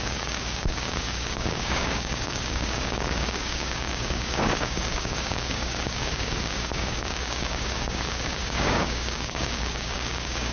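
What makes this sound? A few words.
static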